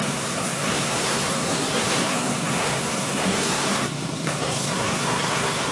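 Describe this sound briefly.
Troy-Bilt Flex 208 cc power-base engine running loud under load, driving the pressure washer, with the high-pressure water jet hissing against the mower deck.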